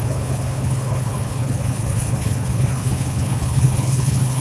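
A vehicle engine idling with a steady low drone.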